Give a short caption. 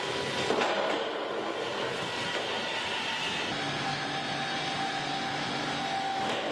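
Slaughterhouse machinery and steel fittings: a steady high metallic squealing.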